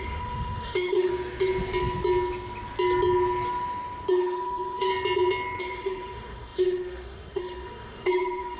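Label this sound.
cowbell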